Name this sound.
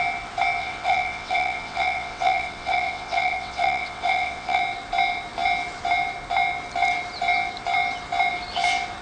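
level crossing bell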